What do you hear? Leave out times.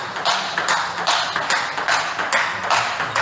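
A table tennis ball hit back and forth in a long, steady rally.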